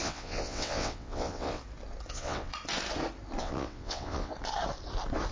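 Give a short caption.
Close-miked eating: a person biting into and chewing yellow-topped buns, with a steady stream of small, irregular crunching and crackling bites.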